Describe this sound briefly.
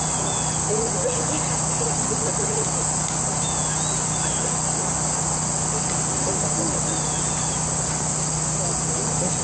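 Steady, high-pitched insect chorus that continues without a break.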